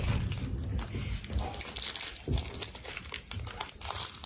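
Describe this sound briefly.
Plastic snack wrapper crinkling and rustling as it is handled.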